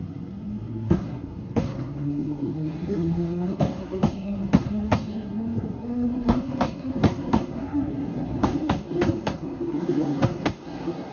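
Berlin S-Bahn class 485 electric train pulling out and accelerating past: its traction motors whine in several tones that rise slowly in pitch as it gathers speed. The wheels click sharply over rail joints and points, a dozen or so strikes, often in pairs.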